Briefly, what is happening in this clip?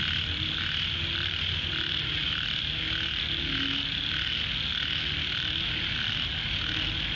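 A frog chorus calling at night.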